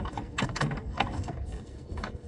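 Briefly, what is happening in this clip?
Irregular clicks, knocks and rattles from handling the removable door of a plastic farrowing hut, over a low wind rumble on the microphone.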